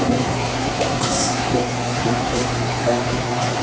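Footsteps going down a staircase: a few faint, irregular soft thuds over a steady low room hum.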